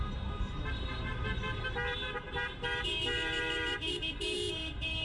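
Several car horns honking in short and longer blasts at different pitches, overlapping, starting about one and a half seconds in, over a steady low rumble.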